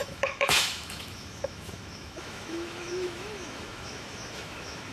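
Two or three sharp knocks in the first second, the last and loudest like a crack, then steady outdoor ambience with faint, high, repeated chirping.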